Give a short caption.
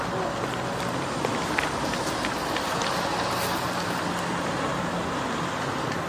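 Steady outdoor background noise with faint, distant voices of children and a few light clicks.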